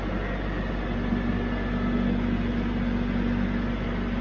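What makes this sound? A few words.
tractor engine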